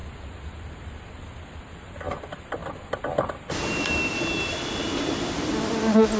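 A flying insect buzzes briefly past, about five and a half seconds in; this short pitched buzz is the loudest sound. Before it come a few faint scattered clicks over quiet outdoor hiss.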